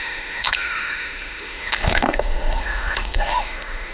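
Pool water splashing and lapping against a GoPro camera's housing held at the water line, in a series of sharp splashes. The loudest cluster comes about two seconds in.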